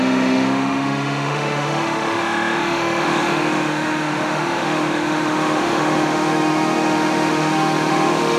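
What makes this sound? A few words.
truck engine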